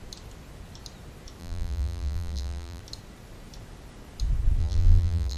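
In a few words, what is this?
computer mouse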